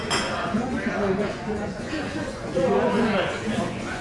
In the Bar on 7th Ave, New York, USA - A Bar on 7th Avenue
A brief glimpse into the facilities of a nameless bar on 7th Avenue somewhere south of Central Park. Mix pre 3, 2 x beyer Lavaliers.